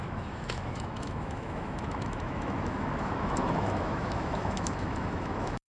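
Steady wind rumble buffeting an action-camera microphone, with a few small clicks of hands working a fishing line and bait-rig hooks. The sound cuts off abruptly near the end.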